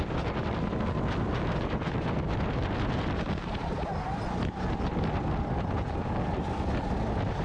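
Heavy wind buffeting on an onboard microphone over a racing kart's engine running at speed, a dense and steady noise with a faint steady whine.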